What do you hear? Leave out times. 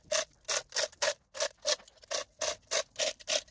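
Hand-operated chain block being worked under load to haul out a tree stump.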